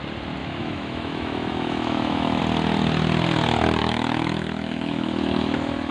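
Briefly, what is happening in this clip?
A motor vehicle's engine passing close by.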